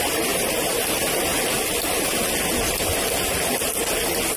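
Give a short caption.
Stream water flowing steadily, with a few brief faint clicks over it.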